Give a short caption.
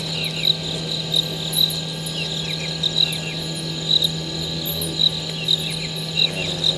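Night chorus of crickets and other insects: a regular run of chirps, with many fainter, higher chirps over it, and a steady low hum underneath.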